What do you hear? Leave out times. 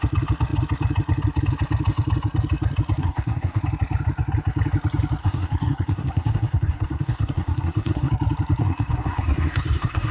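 Honda TMX's single-cylinder four-stroke engine idling steadily with an even, rapid firing beat.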